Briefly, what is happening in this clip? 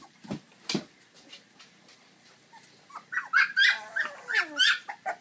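Young Saint Bernard puppies whining and whimpering in four bursts of short, high-pitched cries, the last one fainter.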